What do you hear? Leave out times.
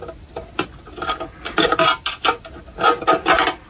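Small screwdriver scratching and picking at the tamper-evident warranty sticker across the seam of a Hondata K Pro ECU's metal case.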